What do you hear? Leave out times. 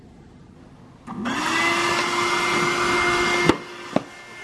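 Shop vac motor running with a steady whine.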